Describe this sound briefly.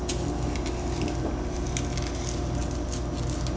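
A cat licking, biting and chewing a catnip-filled fabric snake toy: irregular small wet clicks and smacks over a steady low hum.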